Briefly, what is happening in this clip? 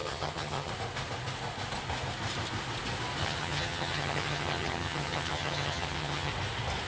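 Steam whistle of an ex-Canadian National 0-6-0 steam locomotive.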